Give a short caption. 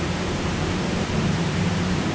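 Steady hiss with a low hum underneath, even and unchanging throughout.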